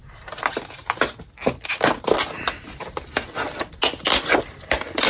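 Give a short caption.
Clear plastic clamshell packaging being pulled and torn open by hand along its perforations: irregular sharp crackles, clicks and snaps of stiff plastic.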